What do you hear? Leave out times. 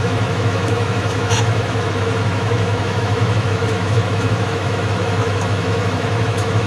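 A steady motor hum that holds one even pitch throughout, with a few faint light clicks now and then.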